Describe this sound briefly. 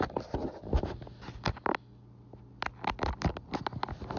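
Handling noise from a phone being moved in the hand: irregular knocks, taps and rubbing right on the microphone, over a faint steady low hum.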